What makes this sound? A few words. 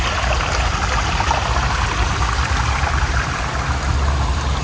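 running water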